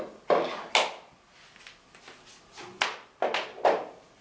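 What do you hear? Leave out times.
Irregular knocks and clacks of hard objects handled on a tabletop.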